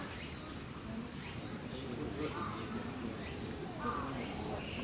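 Insects trilling steadily at one high pitch, with faint distant voices in the background.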